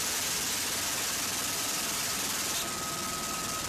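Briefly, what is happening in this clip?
Helicopter in flight heard from the open door gunner's position: a steady rush of engine, rotor and wind noise with a few constant high whining tones.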